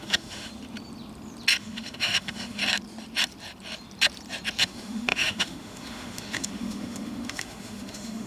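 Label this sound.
knife scraping wood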